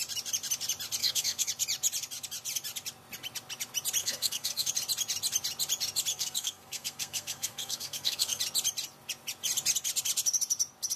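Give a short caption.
Sogon sunbird (sogok ontong) singing: long runs of rapid, high-pitched twittering trills.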